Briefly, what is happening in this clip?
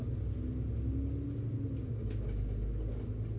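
Double-decker bus heard from inside while driving: a steady low engine and road rumble, with the engine note rising and falling several times as it pulls along the winding road, and scattered rattles and clicks.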